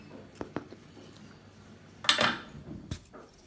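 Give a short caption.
Small quadcopter parts and tools handled on a workbench: scattered light clicks and clinks.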